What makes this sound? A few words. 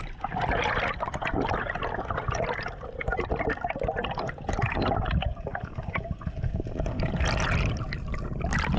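scuba bubbles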